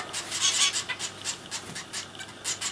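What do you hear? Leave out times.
Zebra finch nestlings about eleven days old begging.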